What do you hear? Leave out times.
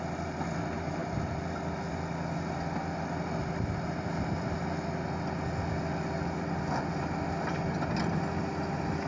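Komatsu D85E-SS bulldozer's diesel engine running steadily under load as it pushes dirt.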